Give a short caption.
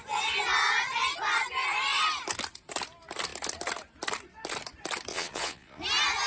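Young girls of a cheerleading squad shouting a cheer together.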